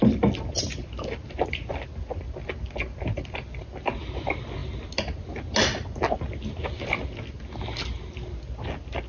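A person chewing a mouthful of grilled vegetables and steak close to the microphone: a run of small wet mouth clicks and soft crunches, with one sharp click about five and a half seconds in.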